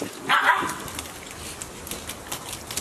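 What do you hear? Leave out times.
Golden retriever puppies about nine weeks old barking in short bursts while they play-fight.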